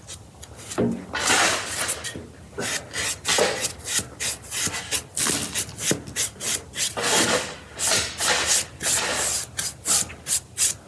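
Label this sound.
paintbrush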